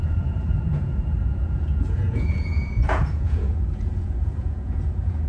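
Dubai Metro train carriage with a steady low rumble, a sharp clunk about three seconds in, and a louder clatter near the end.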